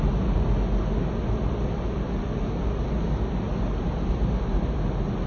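Large axial fan of a MAY NM7000 carpet-drying dehumidifier running steadily: a constant rush of air, heaviest in the low end.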